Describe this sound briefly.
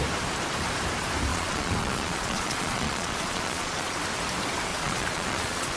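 Steady rain falling.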